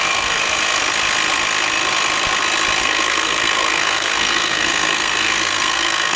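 Ryobi cordless impact wrench hammering steadily on a rusted mower spindle pulley nut, after a short blip at the start. It is driving a regular hand socket, not one made for impact use.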